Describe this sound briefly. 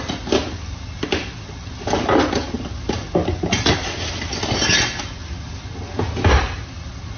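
Metal spoon stirring and scraping in a stainless steel pot on the stove.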